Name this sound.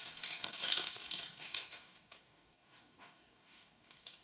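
binder clips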